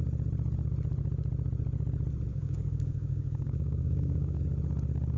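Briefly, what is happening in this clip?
Yamaha MT-07's 689 cc parallel-twin engine running as the bike is ridden, a steady low exhaust note.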